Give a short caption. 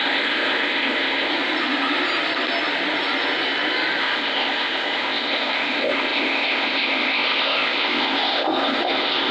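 Steady outdoor background murmur with faint distant voices.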